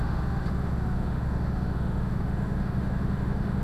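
Semi truck's diesel engine running steadily at highway speed with tyre and road noise, heard from inside the cab as a low, even drone.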